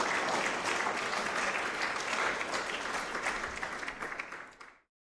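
Audience applauding: many hands clapping in a dense patter that fades out near the end and stops about four and a half seconds in.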